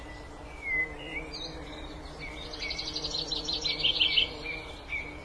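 Several forest birds calling, with short slurred whistles throughout. A quick run of repeated high chirps comes in the middle. A faint low steady hum lies beneath.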